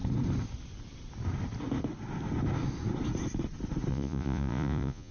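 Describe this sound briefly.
Wind buffeting the camera microphone.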